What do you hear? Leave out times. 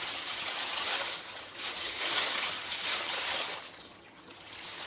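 Irregular rustling and crinkling from a roo'd sheep fleece being handled, in uneven bursts.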